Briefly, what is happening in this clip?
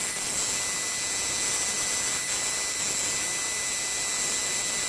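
Milling machine running.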